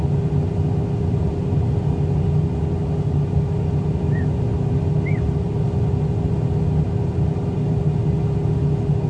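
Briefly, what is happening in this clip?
Engine of a forklift-type loader idling steadily with a low hum.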